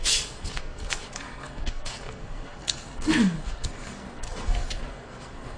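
A green glass bottle being twisted open by hand, with small sharp clicks from the cap and a short hiss about a third of a second in, then drunk from. A brief falling low vocal sound comes about halfway through.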